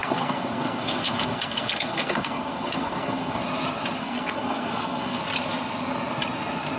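Steady engine-like hum and street noise. From about a half to two seconds in comes a cluster of sharp clicks: the spoon knocking against the plastic bowl as fish paste for batagor is mixed.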